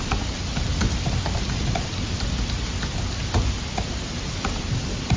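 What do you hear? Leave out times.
Steady rain with a low rumble underneath, and the scattered light clicks of fingers typing on a Dell laptop keyboard.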